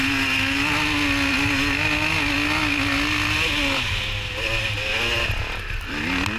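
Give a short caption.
Pre-1985 vintage motocross bike's engine racing across a grass track, heard from the rider's helmet camera.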